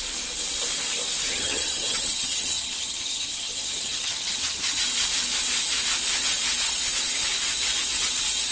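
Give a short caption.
Water running steadily from a shower, a constant spray with no change in level.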